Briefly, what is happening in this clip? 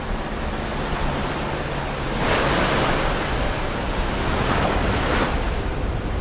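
Ocean surf.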